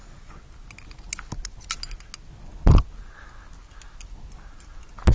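Climbing gear clinking lightly and small taps and scrapes against the rock. Two loud knocks on the climber's camera break in: one about midway and a quick cluster of several near the end.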